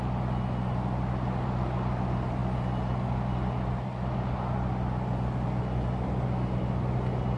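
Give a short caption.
Scania V8 truck engine running at low revs while the drawbar rig manoeuvres slowly.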